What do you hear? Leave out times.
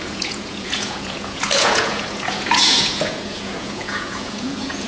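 Alligator thrashing and lunging in a pool while feeding, splashing and churning the water in bursts.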